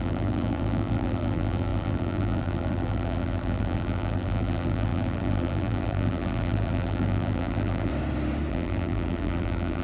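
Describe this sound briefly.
Truck diesel engine running steadily at low, even revs: a constant low hum that barely changes.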